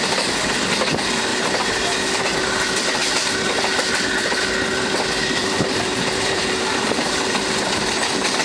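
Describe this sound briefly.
Passenger train running at speed, heard from a coach window: a steady rush of wheel and wind noise with wheels clicking over rail joints.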